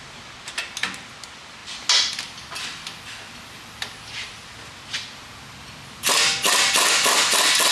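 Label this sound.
impact wrench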